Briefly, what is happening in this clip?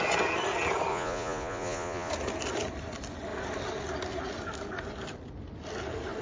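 Small electric drive motors and gearboxes of an RC tracked skid steer loader whining, the pitch wavering as it crawls, with clicks and scrapes from the tracks on rock.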